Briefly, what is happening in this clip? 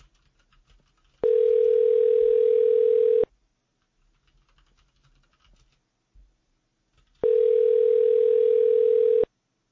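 Telephone ringback tone on an outgoing call.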